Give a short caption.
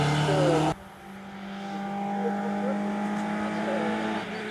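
Group A rally cars on a hill climb, one after another, engines revving hard with the pitch climbing and falling back.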